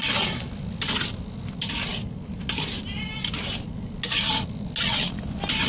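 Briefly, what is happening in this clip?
Long metal ladle stirring and scraping orange segments around a steel karai (wok) while the syrupy orange pickle mixture sizzles in the pan.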